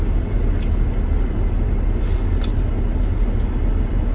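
Steady low rumble inside a minivan's cabin, like a vehicle running at rest, with a few faint clicks.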